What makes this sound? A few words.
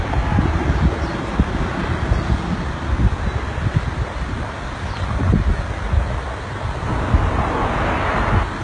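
wind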